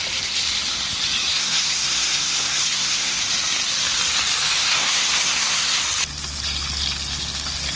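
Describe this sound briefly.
Wagyu sirloin steak sizzling in hot oil in a cast iron skillet.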